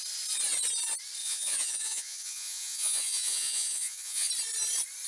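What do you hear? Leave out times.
Small angle grinder with a cut-off disc cutting through a steel roller chain: a high-pitched whine and grinding hiss, with the motor's pitch dipping and recovering as the disc bites.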